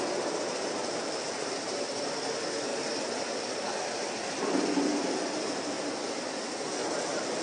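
Steady hiss and running noise of gauge one live-steam model locomotives on the layout, blended with the large hall's background noise.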